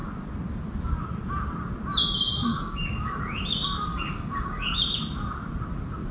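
Wild birds calling: a loud high call about two seconds in, then three calls that each rise in pitch, over a steady background of lower chirping.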